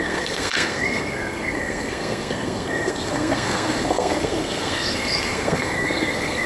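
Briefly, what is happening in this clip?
Pigeons cooing faintly.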